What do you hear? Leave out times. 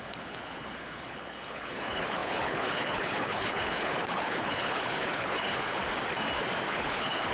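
Water of a small cascade pouring over rocks.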